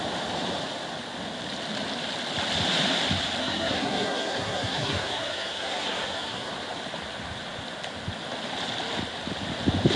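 Sea surf washing steadily, with wind on the microphone and a stronger gust about ten seconds in.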